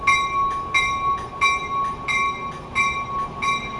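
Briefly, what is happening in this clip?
Metra commuter train of bilevel cars rolling past the platform with a steady low rumble of wheels on rail.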